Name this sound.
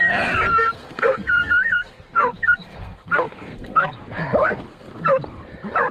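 dog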